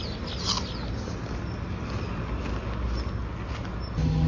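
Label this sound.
vehicle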